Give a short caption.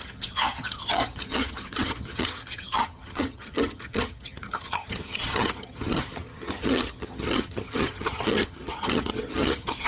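Shaved ice being chewed close to a clip-on microphone: a fast, irregular run of crisp crunches that goes on throughout.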